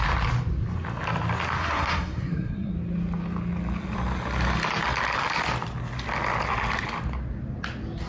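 Small rear-wheel-drive toy RC jeep driving, its electric motor and plastic gears whirring in several short bursts.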